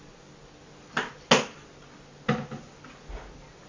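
Four light clicks and taps as painting materials are handled on a table, the loudest about one and a half seconds in.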